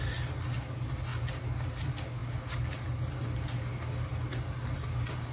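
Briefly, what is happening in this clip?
Magic: The Gathering basic land cards being handled and fanned out in the hands, their edges flicking against each other in quick, irregular faint clicks. A low steady hum sits underneath.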